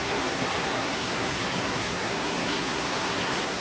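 Whitewater of a large rapid on the Colorado River, a loud, steady rushing of churning waves.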